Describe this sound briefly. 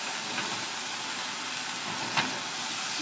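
Fish and vegetables sizzling in sauce in a hot cast-iron wok over a gas flame.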